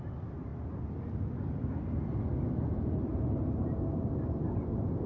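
Airplane coming in low to land, passing out of sight: a deep engine rumble that swells about one and a half seconds in and holds, with a faint tone above it rising slowly in pitch.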